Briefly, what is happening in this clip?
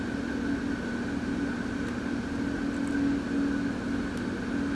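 Steady background hum: room noise with a constant low tone and a fainter higher one, and no clear sound from the mask being peeled.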